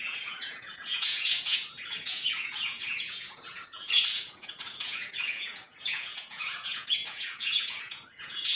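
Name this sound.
budgerigar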